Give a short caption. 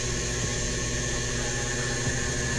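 Small handheld rotary tool running at high speed with a steady high-pitched whine, drilling a hole through a 3D-printed plastic cap.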